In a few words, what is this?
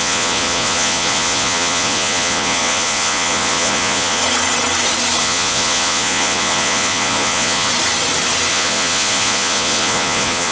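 shop vacuum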